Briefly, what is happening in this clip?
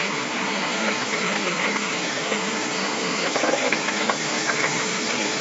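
Light, irregular clicking of a computer keyboard and mouse over a steady background hiss and hum.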